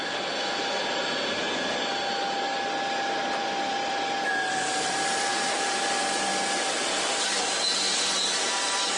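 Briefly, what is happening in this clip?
Overhead router running with a steady whine while its bit cuts a row of slots into a wooden accordion board.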